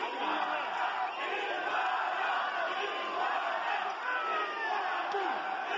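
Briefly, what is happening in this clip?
A crowd of wrestling spectators shouting and yelling over one another, steadily loud with no let-up.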